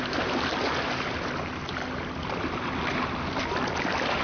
Soundscapes > Nature
AMBIENCE-EXTERIOR-BEACH-WAVES-ROCKS-4824
Beach ambience recorded in Saint-Raphaël, France Smallwaves crashing on the beach's rocks, boulders. Recorded with a tascam DR40.
field-recording, Mediterranean, nature, seaside, shore